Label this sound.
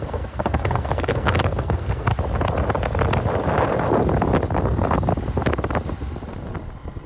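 wind noise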